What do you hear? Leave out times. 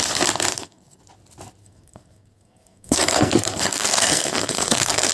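A cardboard gift box is handled and torn open along its flap in irregular spells of tearing and rustling.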